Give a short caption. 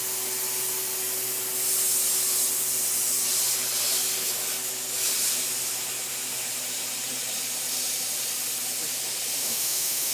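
High-speed milling spindle running steadily with a steady whine over a loud hiss, its cutter routing through the composite skin of a glider fuselage.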